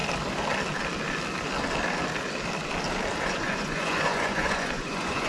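River water running steadily, an even rushing hiss.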